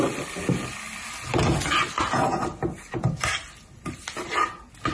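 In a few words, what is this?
stirring spoon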